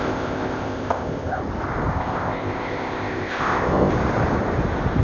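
Surf breaking on a sand beach, one wave louder about three and a half seconds in, with wind buffeting the microphone.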